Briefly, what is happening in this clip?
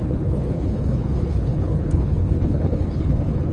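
Steady cabin noise of an Airbus A321neo on approach, heard from a window seat over the wing: a low rumble of the Pratt & Whitney PW1100G geared-turbofan engine and airflow, with a steady mid-pitched hum running under it.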